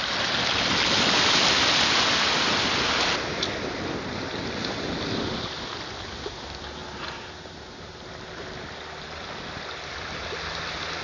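Small waves washing on the shore. The hiss is loud for the first three seconds or so, then drops suddenly to a quieter steady wash.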